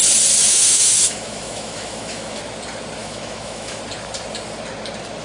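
Aerosol spray-paint can spraying in two hissing bursts: a short one, a brief gap, then one of about a second that stops about one and a half seconds in. A steady low background hum remains after it.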